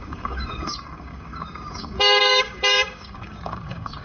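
Maruti Suzuki Eeco van's horn honking twice about halfway through, a longer honk followed at once by a short one.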